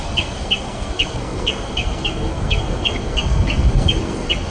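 Common redshank chick giving its begging call for food: a steady series of short, high, slightly falling notes, about three a second, over a low background rumble.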